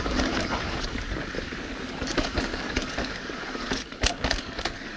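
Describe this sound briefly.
Specialized Status 160 mountain bike descending a rough, chunky trail: tyres rumbling over dirt and rock, with a constant run of sharp clattering knocks from the bike. Wind rushes on the microphone, and a steady low buzz runs underneath.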